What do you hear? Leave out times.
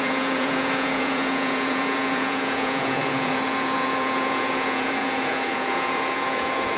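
Lenovo T1 Pro robot vacuum cleaner running on its first test, a steady whine over the rush of its suction fan.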